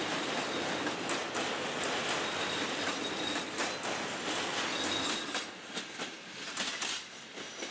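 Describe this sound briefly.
Passenger coaches rolling past close by over a steel rail bridge: wheels clattering over the rail joints with a faint high wheel squeal.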